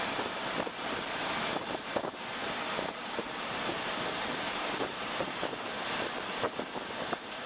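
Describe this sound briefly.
A coach's engine and road noise heard from inside its front cabin at highway speed.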